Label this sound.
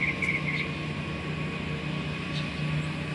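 electric dirt bike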